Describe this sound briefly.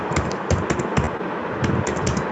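Typing on a computer keyboard: a run of fairly faint, irregular key clicks.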